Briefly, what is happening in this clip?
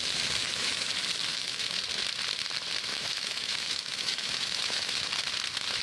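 Dry prairie grass of big bluestem and switchgrass burning in a broad flame front: a loud, steady, dense crackle and hiss of flames.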